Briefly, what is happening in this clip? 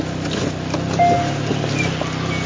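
Hyundai Veloster N's turbocharged four-cylinder engine running at low, steady revs, heard from inside the cabin, with a few faint clicks and short high squeaks. The car is stuck, failing to climb a muddy slope.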